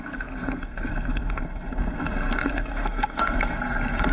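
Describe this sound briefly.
Mountain bike riding down a dirt forest trail: a steady rolling rumble of tyres on earth and roots, with the bike and camera mount rattling. A few sharp knocks come from hits on bumps.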